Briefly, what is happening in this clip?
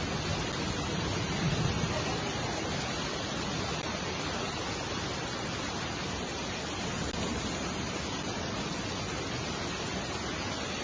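Heavy rain and fast floodwater rushing down a flooded street, a steady dense noise.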